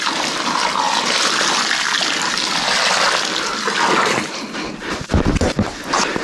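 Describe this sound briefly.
Water poured from a bucket into a tray of dry potting mix.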